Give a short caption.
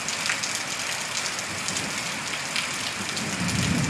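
Steady rain falling.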